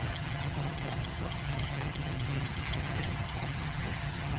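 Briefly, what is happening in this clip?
Wind noise buffeting the microphone of a camera moving with a road bicycle in a race, a steady low rumble with scattered small clicks and rattles.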